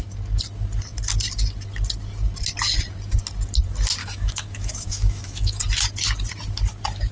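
Crinkly wrapper on a small sweet crackling and rustling in short, irregular crackles as it is unwrapped by hand.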